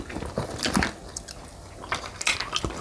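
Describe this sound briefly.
Close-miked chewing and wet mouth clicks of someone eating grilled giant river prawn, with a string of short sharp clicks.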